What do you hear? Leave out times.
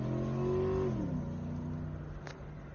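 A Jeep's 5.7 HEMI V8 revving up under acceleration in a held low gear, its pitch climbing steadily toward about 4,000 rpm and getting louder.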